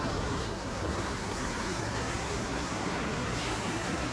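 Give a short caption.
Ocean surf washing onto a beach, a steady rush that swells and eases as waves come in, with wind buffeting the microphone.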